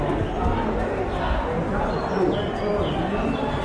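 Indistinct voices of several people talking, with no clear words.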